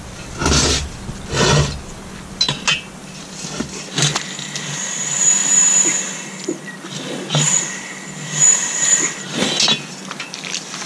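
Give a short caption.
Irregular knocks, clunks and clicks from a car tire and steel wheel being worked by hand on a homemade manual tire changer, the tire stuck fast on a rusted rim.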